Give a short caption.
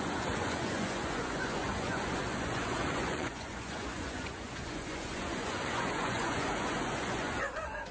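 Steady rush of surf: small waves breaking and washing up the sand.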